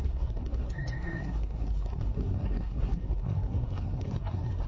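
Subaru Impreza rally car's flat-four engine running under load, heard from inside the cabin, with heavy road and drivetrain rumble. A short high tone sounds about a second in.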